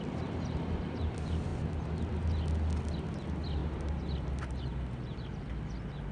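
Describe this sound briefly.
Burning safety matches crackling, with many small sharp ticks and fizzes as match heads catch one after another along the chain. Under it runs a low steady rumble.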